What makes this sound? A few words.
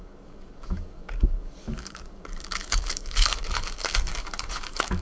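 foil wrapper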